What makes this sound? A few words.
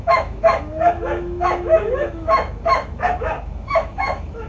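dog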